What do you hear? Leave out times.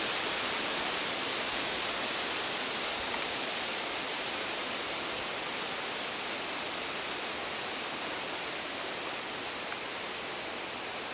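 A steady chorus of insects: a dense, unbroken high-pitched buzz.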